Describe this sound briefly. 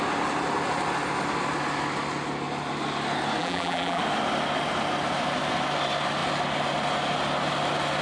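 Gas-powered walk-behind concrete saw running steadily, its water-cooled blade cutting a trench line through asphalt pavement.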